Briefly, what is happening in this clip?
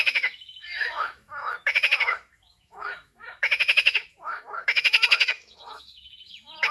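Frogs calling, a steady series of croaks.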